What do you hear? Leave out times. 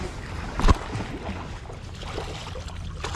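Water splashing and sloshing as a hooked striped bass thrashes at the surface beside a kayak and is brought in.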